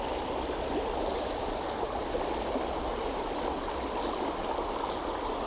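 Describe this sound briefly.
Shallow, rocky river running over stones in a steady rush of water, with a few faint high ticks now and then.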